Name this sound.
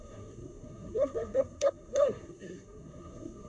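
skiing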